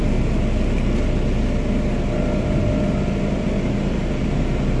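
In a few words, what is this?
traffic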